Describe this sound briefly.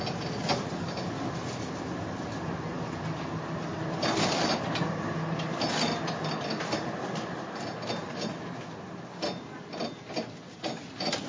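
Type E1 tram in motion, heard from the driver's cab: steady rattling and rumbling of the car and its wheels on the rails, with many sharp clicks and knocks.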